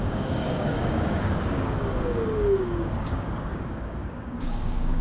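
Bus engine running as it pulls up, with a falling tone about two seconds in, then a burst of air-brake hiss lasting over a second near the end.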